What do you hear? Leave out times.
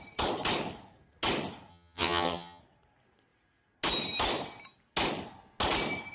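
Rapid handgun fire from two shooters firing at once, with AR500 steel plates on Texas Star spinner targets clanging and ringing as they are hit.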